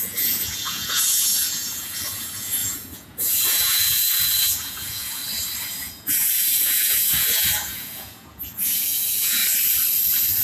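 Double-stack container freight train rolling past: a loud hissing rush of wheels on rail that comes in about five surges of a second or so, dropping away briefly between them.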